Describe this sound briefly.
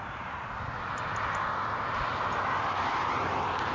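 Road traffic passing.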